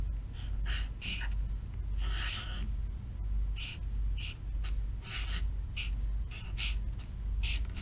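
Felt-tip marker writing on paper: faint, short scratchy strokes, about two a second, as block capital letters are drawn one stroke at a time.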